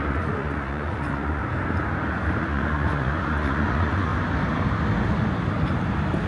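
Steady outdoor city hum of distant traffic, a constant low rumble and hiss with no single vehicle or event standing out.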